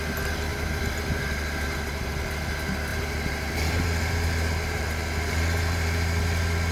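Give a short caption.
Army truck's engine running as the truck drives slowly, heard from its open cab.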